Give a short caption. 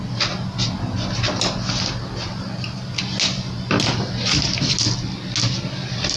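Irregular sharp clicks and taps of a flexible plastic curve ruler being bent along a paper pattern and set against the paper, with the paper being shifted on a cutting mat. A faint steady low hum runs underneath.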